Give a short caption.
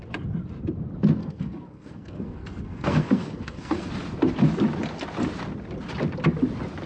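Small plywood sailing skiff in choppy water: waves slapping and lapping at the hull, with irregular knocks and rustles of sailcloth, rope and spars as a reef is tied into the lug sail.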